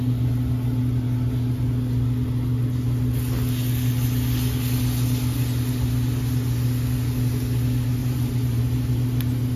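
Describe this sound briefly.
Steady, loud machine hum.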